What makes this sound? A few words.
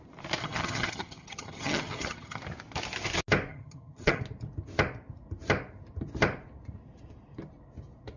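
kitchen sounds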